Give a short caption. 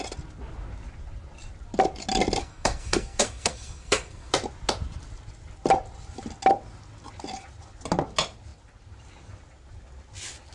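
Hardwood blocks and boards being handled, knocked together and set down on a hard floor.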